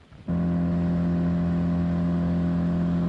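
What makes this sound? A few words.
outboard motor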